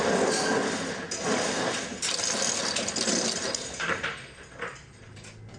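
Metal roll-up warehouse door rattling as it is raised, loudest over the first few seconds and then fading, with a sharp knock near the end as it stops.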